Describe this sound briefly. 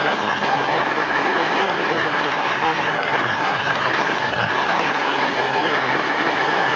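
Virgin Trains Class 221 Super Voyager diesel multiple unit passing close by.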